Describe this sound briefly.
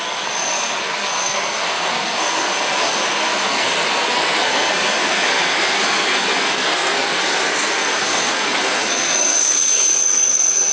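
ED4M electric multiple unit running past the platform: a steady rush of wheels on rail.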